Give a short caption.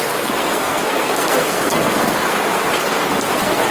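Gentle rain falling steadily: an even hiss with scattered sharp drop ticks.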